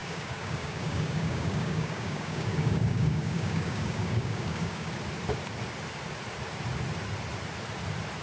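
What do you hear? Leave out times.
Heavy thunderstorm rain pouring steadily.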